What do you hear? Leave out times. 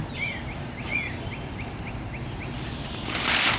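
Birds chirping over a steady outdoor background, with rustling and crinkling of a soft top's vinyl window panel being shaken and handled.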